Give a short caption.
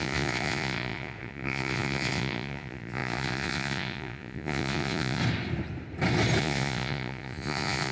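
Tank cars of a freight oil train rolling past, their steel wheels clacking over the junction's rail joints and crossings in a steady rhythm.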